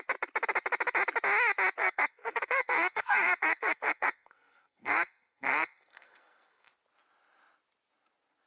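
Ducks quacking: a rapid run of quacks for about four seconds, then two loud single quacks half a second apart.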